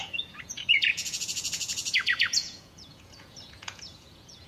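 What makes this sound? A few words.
bird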